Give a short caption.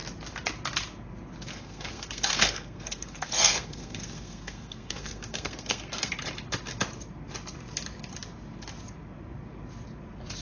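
Kitchen handling sounds: a plastic package crinkling and rustling in bursts, with scattered light clicks and taps around a stainless steel mixing bowl and whisk.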